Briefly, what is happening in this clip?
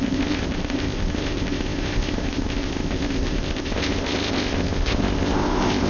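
Motorcycle engine running steadily while riding, heard from a camera mounted on the bike, with heavy wind rumble on the microphone.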